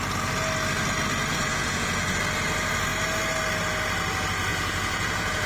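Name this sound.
tractor engine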